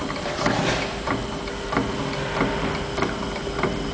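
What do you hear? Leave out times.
Stirling engine with a Ross yoke mechanism running, its linkage giving off a steady, rapid, even ticking over a faint hum.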